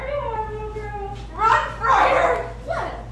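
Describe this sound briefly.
A young actor's voice: a long, high, drawn-out cry that falls slightly in pitch.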